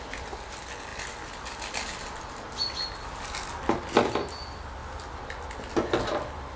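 Rustling and soft scraping of raffia strands and cotton thread handled close to a clip-on microphone, as red thread is wound around and pulled tight to bind a raffia skirt onto a plug. A few short handling noises stand out, the loudest about four seconds in.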